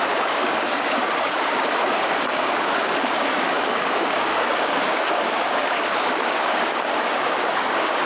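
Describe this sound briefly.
Shallow rocky stream rushing and splashing steadily as it pours through a low wall of stacked stones.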